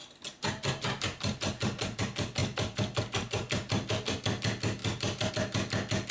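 Wire whisk beating egg and sour-cream batter in a glass bowl: a fast, even clicking of about six strokes a second as the whisk strikes the bowl, starting just under half a second in.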